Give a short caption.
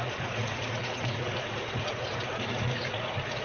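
Eggplant omelette patties frying in shallow cooking oil in a metal pan, a steady sizzle, with a few sharp clicks of a metal fork against the pan.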